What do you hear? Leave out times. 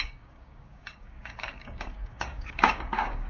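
Click-type torque wrench tightening a motorcycle's rear wheel bolts to 60 N·m.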